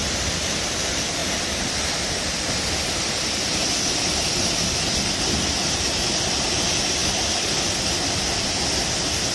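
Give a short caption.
Waterfall pouring over rock and crashing into the pool below, heard close: a loud, steady rushing hiss with no break.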